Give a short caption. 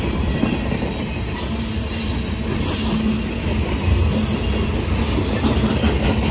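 Train rolling along the track: a steady rumble and hum of wheels on rail, with scattered sharp clicks.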